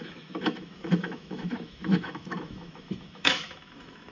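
Scattered light metal clicks and taps from handling an open-end wrench at the pump-handle pivot bolt of a Solo backpack sprayer, with one sharper click about three and a half seconds in.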